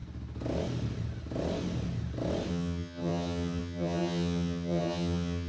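Honda CB300R's single-cylinder engine running through an aftermarket exhaust, the throttle blipped six times in a row, about one rev a second over a steady idle.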